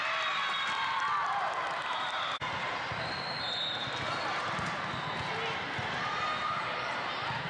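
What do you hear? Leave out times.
Busy multi-court volleyball hall: many overlapping voices from players and spectators calling and chattering, with the knocks of volleyballs being hit and bouncing on the hard court. Short high squeaks recur throughout, from shoes on the court.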